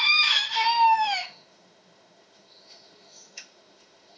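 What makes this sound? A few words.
rooster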